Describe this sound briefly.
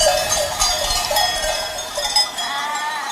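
Bells on a grazing flock of sheep and goats ringing and clinking, with a few bleats from the flock.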